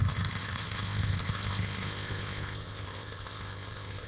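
1936 Allis-Chalmers tractor engine running steadily at low revs, a deep, even exhaust note.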